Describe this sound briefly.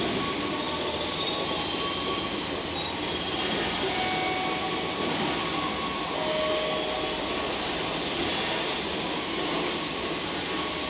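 Two JR West diesel railcars, a KiHa 187 and a KiHa 126, pulling away side by side over the station tracks: a steady rumble of engines and wheels with short squeals now and then.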